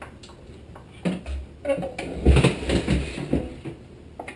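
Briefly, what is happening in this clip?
Small metal clicks, taps and clanks of hands working bolts and parts on a small engine's sheet-metal shroud.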